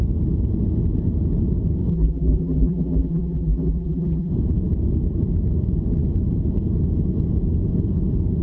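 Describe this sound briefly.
Cabin noise of a Boeing 737-800 during takeoff and initial climb: a steady, loud, low roar of its CFM56-7B turbofan engines heard from a window seat.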